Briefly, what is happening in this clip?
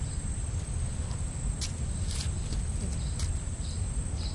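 Insects droning steadily at one high pitch, with scattered brief higher chirps and a low steady rumble underneath.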